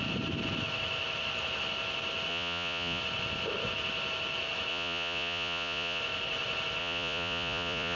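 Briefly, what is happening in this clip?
Steady high-pitched whine over faint hiss: the background noise of the recording setup.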